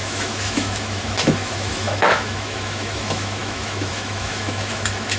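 Pan of stir-fried shirataki and vegetables simmering faintly on a gas stove over a low steady hum, with a few light clicks, the sharpest a little over two seconds in.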